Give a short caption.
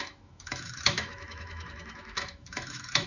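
Siemens rotary dial on a telex dialling unit being dialled, several digits one after another. Each digit is a short whirr with a rapid train of clicks as the dial runs back, sending the number's dial pulses, with quiet gaps while the next digit is wound.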